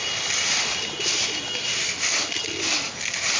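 Dry pigeon-feed mix of maize, peas and small grains being stirred by hand in a plastic tub: a steady rattling rustle of seeds.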